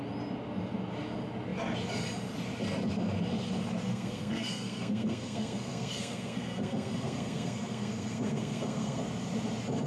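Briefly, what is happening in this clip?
Inside a JR West limited express electric train as it pulls away and gathers speed.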